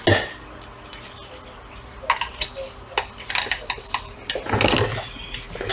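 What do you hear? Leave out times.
Small hard objects handled on a workbench: scattered clicks, taps and short scrapes.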